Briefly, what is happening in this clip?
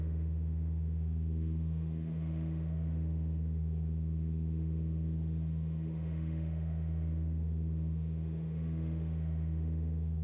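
A turboprop airliner's engine and propeller, heard from inside the cabin beside the propeller in the climb.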